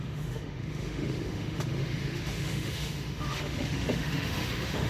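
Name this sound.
vehicle engine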